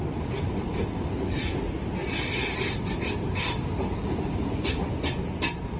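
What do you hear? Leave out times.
Mk3 passenger coaches rolling slowly past on their way out of the station: a steady rumble of wheels on track.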